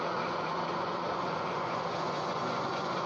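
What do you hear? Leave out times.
Small electric feed pellet mill running steadily under load while extruding feed pellets: a continuous machine drone with a strong low hum.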